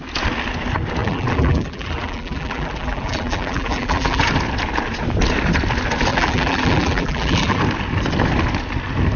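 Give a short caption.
Mountain bike riding fast over a rough trail: tyres rumbling and crunching over stones and the bike rattling with frequent knocks, with wind buffeting the microphone.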